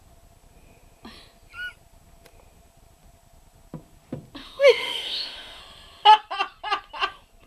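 A woman laughing, starting about four and a half seconds in with a loud burst and then a quick run of 'ha-ha' pulses. Before that it is quiet apart from a faint steady hum and a few soft taps.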